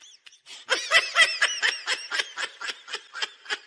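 A person laughing in a quick run of short, high giggles, about five or six a second, trailing off near the end.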